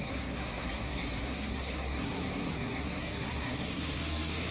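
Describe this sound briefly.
Interstate traffic passing on wet pavement: a steady hiss of tyres on the wet road under a low engine drone from cars and tractor-trailers.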